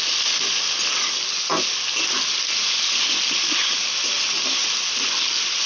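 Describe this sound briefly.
Diced potatoes with green chillies and tomato sizzling in hot oil in a metal kadhai while they are pan-roasted, stirred with a metal spatula that now and then scrapes and clicks against the pan.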